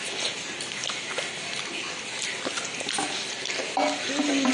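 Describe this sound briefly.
A spoon clinking and scraping against a steel bowl while someone eats instant pasta: scattered light clicks.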